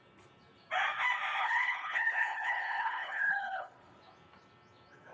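A rooster crowing once, a loud call of about three seconds starting about a second in and dropping in pitch at its end. A fainter call follows near the end.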